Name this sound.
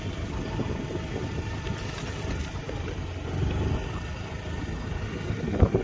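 scooter engine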